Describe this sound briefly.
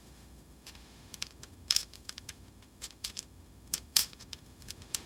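Hard plastic LEGO Bionicle parts clicking and rattling as a figure is handled and pieces are snapped onto it: many small, irregular clicks.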